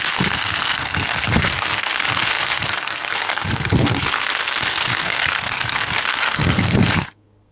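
Floodwater rushing at a barrage with its gates open: a steady hiss broken by many irregular low thumps. It stops abruptly near the end.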